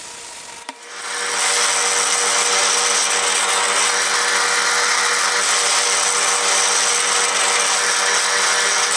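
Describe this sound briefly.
Benchtop drill press motor running steadily while a thin bit drills a small hole through a wooden disc.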